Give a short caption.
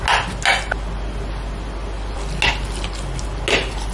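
Kitchen knife slicing cucumber on a wooden chopping board, a quick run of sharp taps over a steady low hum.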